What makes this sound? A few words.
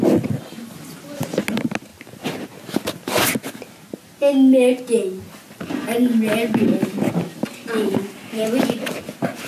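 voice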